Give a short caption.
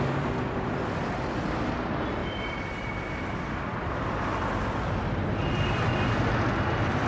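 Street traffic: a steady drone of passing road vehicles with short car-horn toots now and then.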